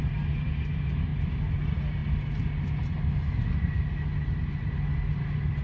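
Steady low rumble of a TGV high-speed train running at speed, heard from inside the passenger car, with a faint steady high whine above it.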